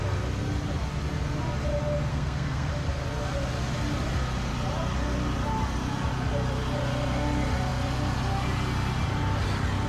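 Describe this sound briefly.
Street traffic sound: a motor vehicle engine running steadily, with people talking in the background.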